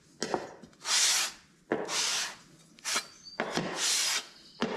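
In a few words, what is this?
sandpaper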